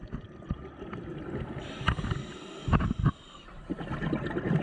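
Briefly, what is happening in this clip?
A scuba diver's regulator breathing underwater.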